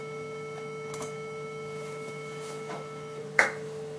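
A steady 440 Hz sine test tone played through a solid-state distortion pedal, clipped into a buzzy tone with strong odd-order harmonics. Near the end the harmonics drop away, leaving a clean, pure sine tone, and a sharp click follows. There is also a faint click about a second in.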